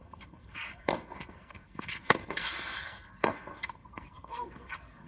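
Tennis ball struck by rackets and bouncing during a rally on a sand-filled artificial-grass court. Sharp pops come about once a second, the loudest about two seconds in, followed by a brief scuffing hiss.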